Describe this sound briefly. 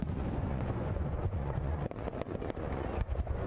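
Aerial fireworks shells bursting in quick succession: a dense, loud run of bangs and crackles.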